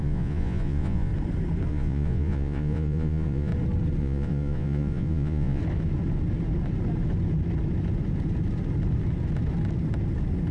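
Steady low rumble inside the cabin of a Boeing airliner during its landing roll, with spoilers deployed: runway and engine noise carried through the airframe.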